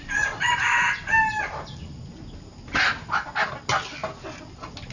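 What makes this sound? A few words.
rooster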